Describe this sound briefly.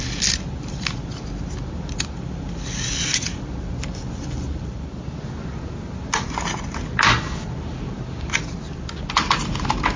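Handling noise of a CD player's laser pickup mechanism, its sheet-metal frame and plastic parts.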